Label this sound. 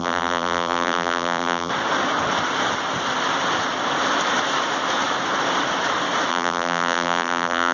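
rain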